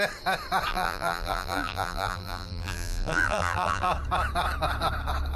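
A person's rhythmic laughter, short pulses at about four a second, in two runs with a brief break about two seconds in. A deep low hum comes up under the second run.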